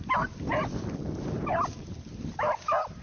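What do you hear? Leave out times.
A pack of beagles baying as they run a rabbit.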